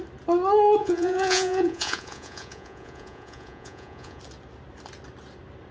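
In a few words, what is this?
singing voice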